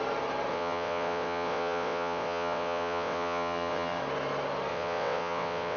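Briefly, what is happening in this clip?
Kubota 75 hp tractor's diesel engine running steadily, heard from inside the closed cab.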